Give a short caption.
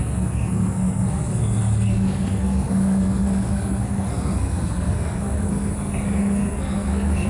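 Outdoor ambience: a steady low rumble with a hum, a continuous high-pitched drone, and a few faint short bird chirps scattered through.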